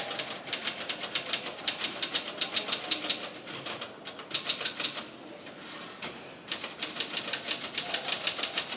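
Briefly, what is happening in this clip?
Fast typing on a keyboard: keystrokes click in quick, dense runs, broken by a few short pauses.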